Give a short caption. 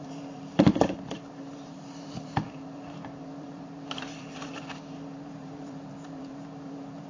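Handling noise from craft materials at a table.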